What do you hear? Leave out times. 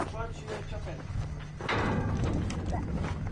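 Low background rumble with faint voices, broken by knocks or thuds.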